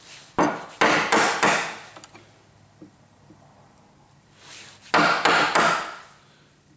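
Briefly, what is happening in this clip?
Wooden mallet striking a chisel to chop waste out of a dovetail socket in wood.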